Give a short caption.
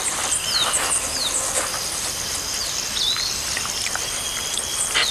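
Tropical forest ambience: a steady hiss of insects, with many short falling chirps calling throughout.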